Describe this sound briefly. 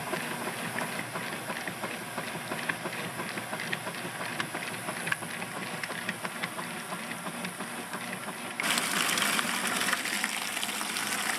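Kenmore top-load washing machine agitating a load in water: the drive and agitator run steadily with water sloshing.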